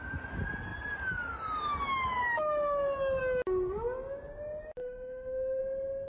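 A siren's single wailing tone, gliding slowly down in pitch and then holding nearly steady. It breaks off and jumps abruptly several times, as if cut together in short snippets.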